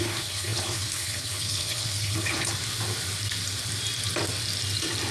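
Urad dal pakodas sizzling steadily as they deep-fry in hot oil in a kadhai, with a few light clicks as a metal slotted spoon turns them in the pan.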